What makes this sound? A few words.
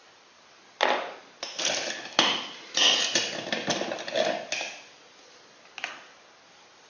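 paintbrush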